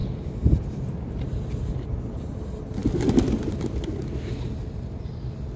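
Pigeons cooing, loudest about two and a half seconds in, with a brief rush of noise near the end.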